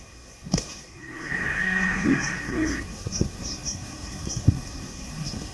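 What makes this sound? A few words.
cow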